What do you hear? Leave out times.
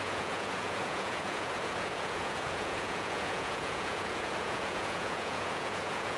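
A river running fast over shallow rapids: a steady, even rush of water.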